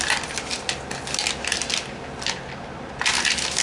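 Foil wrappers of trading-card packs crinkling and crackling as they are handled, in several short bunches of rustle with a longer one near the end.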